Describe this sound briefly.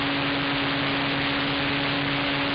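Electric motor and propeller of an E-flite Beaver RC model plane, heard from a camera on board, running at a steady pitch with a constant hum. Dense rushing airflow noise over the microphone runs along with it.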